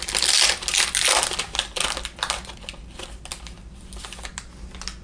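Foil wrapper of a trading-card pack crinkling as it is opened and the stack of cards is worked out of it. The crinkling is loudest in the first two seconds, then thins to fainter rustles.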